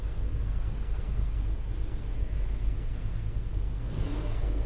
dortmund, reinoldi church, main church hall - dortmund, reinoldi kirche, church hall
inside the church hall in the early afternoon. silent movemnts of visitors inside - outside the traffic of the shopping mall
soundmap nrw - social ambiences and topographic field recordings
reinoldi kirche, ostenhellweg